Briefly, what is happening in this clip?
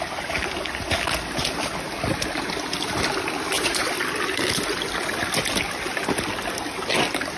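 Steady rushing of a mountain brook, with a few sharp footsteps on the rocky trail.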